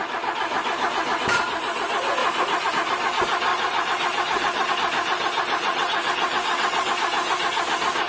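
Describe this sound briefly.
BMW E21's four-cylinder engine being cranked over on the starter without catching, a steady rhythmic churn broken by a few sharp pops from the exhaust. It sounds like it wants to fire but won't run, with unburnt mixture firing out of the tailpipe after the distributor plug wires were rearranged.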